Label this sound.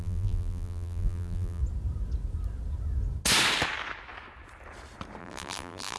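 rifle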